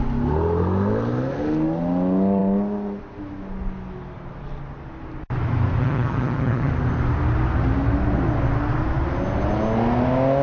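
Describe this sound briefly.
Mercedes-AMG coupe's engine under hard acceleration as it drives away and along the road, its pitch rising in two long runs.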